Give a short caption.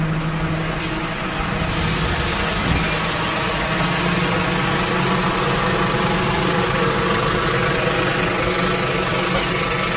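Scania K230UB city bus's rear-mounted five-cylinder diesel engine idling steadily at a stop.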